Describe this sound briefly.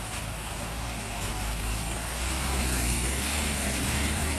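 Heavy diesel lorries driving past on a rough highway: steady engine and tyre noise, with engine notes rising and falling as trucks pass.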